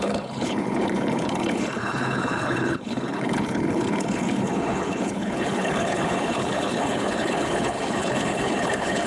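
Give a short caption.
Bench drill press running with a steady motor hum, its twist drill cutting bolt holes into an aluminium gearbox housing, with a couple of short breaks.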